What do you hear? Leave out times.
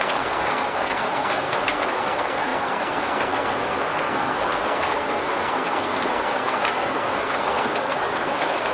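Steady rain falling on a surface: an even hiss dotted with the ticks of single drops.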